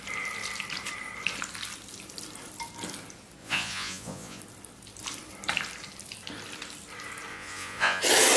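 Chopsticks stirring and tossing noodles through a wet braised-pork topping in a ceramic bowl, giving uneven squishing and rustling. Near the end comes one loud slurp of noodles lasting under a second.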